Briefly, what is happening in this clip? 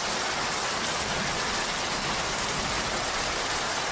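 Steady rain falling on paved paths, lawns and hedges, an even hiss with no break.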